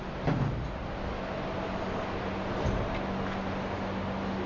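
An engine idling steadily: a constant low hum under an even rush of noise.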